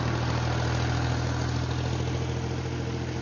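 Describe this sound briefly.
Tractor diesel engine running a Sonalika wheat thresher by its drive, a loud steady mechanical drone with the threshing machinery working under load.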